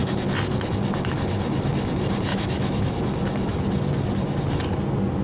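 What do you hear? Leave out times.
Very fine sandpaper rubbed lightly over the varnished surface of a painted icon board.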